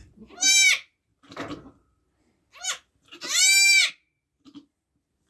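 Nigerian Dwarf goat bleating: two loud, high calls, one about half a second in and one about three and a half seconds in, each rising and then falling in pitch, with a couple of short, fainter bleats between them.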